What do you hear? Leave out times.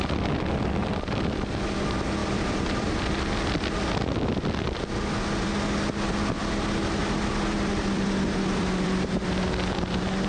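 300 hp Mercury outboard pushing a bass boat at speed: a steady engine drone over the rush of wind and water.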